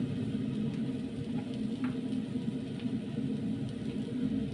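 Steady low rumbling hiss of a pot heating on the stove, with a few faint light clicks as small items are handled.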